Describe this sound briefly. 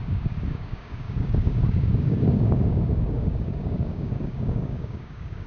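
Wind buffeting the microphone over sea waves breaking on a beach.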